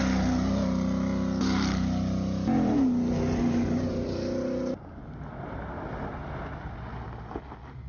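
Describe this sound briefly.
Toyota Sequoia's 4.7-litre V8 revving hard through its exhaust.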